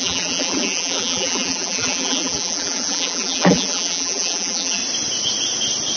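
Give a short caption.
Steady, high-pitched chorus of insects droning.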